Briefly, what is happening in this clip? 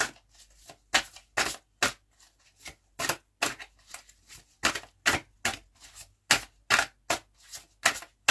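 A tarot deck being shuffled by hand.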